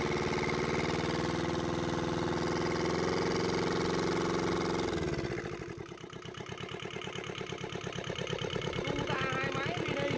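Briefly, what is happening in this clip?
Kubota two-cylinder mini diesel engine, 66 mm bore, running steadily on a test run.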